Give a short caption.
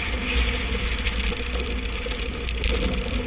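Rally car driven hard on a dirt course: the engine running and changing pitch under a heavy low rumble of road and wind noise, with occasional sharp knocks from the loose surface.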